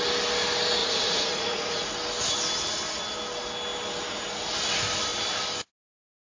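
Vacuum cleaner running steadily: a hiss of rushing air with a steady hum. It stops dead about six seconds in.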